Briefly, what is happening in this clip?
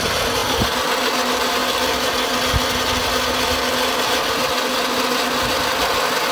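Zipline trolley pulleys rolling along the steel cable: a steady, even whirring hum with faint held tones in it.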